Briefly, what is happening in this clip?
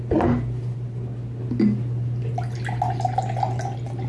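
Plastic bottle of lime juice being handled, with knocks and clicks from the cap and from the bottle and glass being moved.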